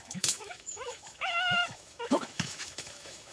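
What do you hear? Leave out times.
Hunting dog whining.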